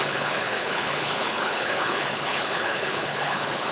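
Steady rushing noise of a commercial kitchen's ventilation fan, with a faint thin high whine running under it.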